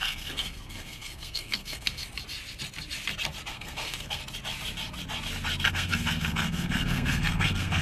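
Brush scrubbing the solder side of an inverter circuit board wet with thinner, in quick, even back-and-forth strokes.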